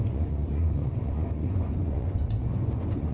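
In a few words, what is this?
train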